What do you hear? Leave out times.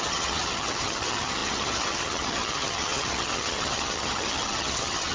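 Rain pouring down steadily, a dense, even hiss with a low rumble underneath that swells and falls.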